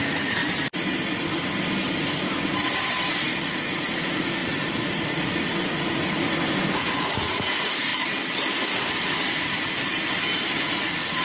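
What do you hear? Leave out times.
Large vertical band saw running and cutting through a log: a steady, even hissing rasp of the blade in the wood.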